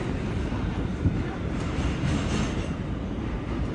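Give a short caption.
New York City R211T subway car heard from inside, running along the track into a station with a steady rumble of wheels on rail and a few faint clicks.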